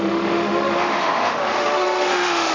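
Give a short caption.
NASCAR race truck's V8 engine passing by at speed. Its pitch climbs as it approaches.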